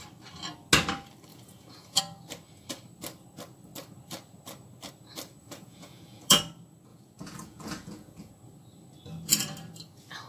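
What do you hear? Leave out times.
Wire skimmer clinking and tapping against stainless-steel pots and a metal colander as crisp fried zalabia dough balls are scooped up and tipped out.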